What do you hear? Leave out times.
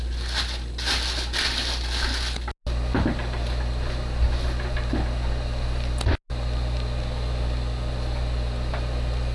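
Bread dough being handled and rolled out with a wooden rolling pin on a floured steel worktop: soft patting and rustling, and a few knocks on the table.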